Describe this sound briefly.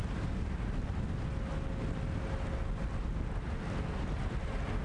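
Wind buffeting the microphone in a steady low rumble.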